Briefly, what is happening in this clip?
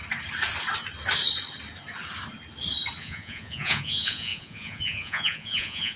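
Cats chewing and lip-smacking as they eat scraps off a tiled floor, a steady patter of small wet clicks. Short high chirps come through several times.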